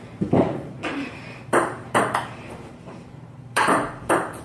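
Table tennis rally: the celluloid ball clicking off paddles and the table, about six sharp hits, several coming in pairs about half a second apart.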